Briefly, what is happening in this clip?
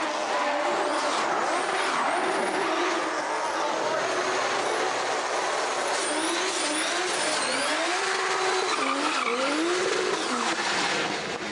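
Drift car's engine revving hard and falling back again and again, with its tyres squealing and screeching through long sideways slides.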